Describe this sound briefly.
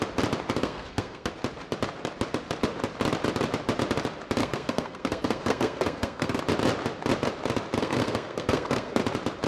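Fireworks display at full intensity: aerial shells bursting in a dense, unbroken run of bangs, one on top of another.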